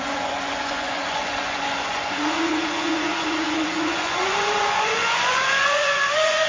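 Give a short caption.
3D-printed RC jetboat's electric motor and water-jet pump run while the boat is held still, with a whine that climbs in steps to full power, holds, drops back to a low pitch.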